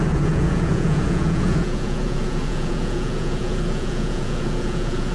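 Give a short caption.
One Dometic rooftop RV air conditioner running, heard through its ceiling duct vent as a steady hum with a rush of air.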